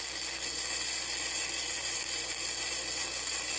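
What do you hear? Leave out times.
YesWelder MIG welder running a gasless flux-core weld on eighth-inch steel: the arc gives a steady, unbroken hiss.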